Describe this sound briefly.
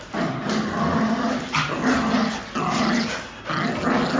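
Small dogs growling in play while tugging on a rope toy: a run of short, low growls, one after another.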